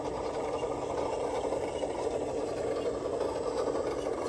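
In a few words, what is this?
RC model motor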